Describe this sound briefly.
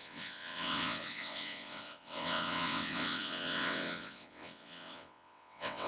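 A turning tool cutting a long wooden spindle spinning on a wood lathe: a run of scraping cutting passes with short pauses between them, over the lathe's steady hum.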